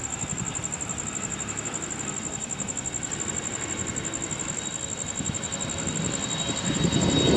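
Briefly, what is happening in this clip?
Bombardier Challenger 604 business jet on its takeoff roll, its two rear-mounted GE CF34 turbofans at takeoff power.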